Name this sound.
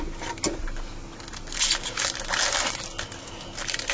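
card pack wrapper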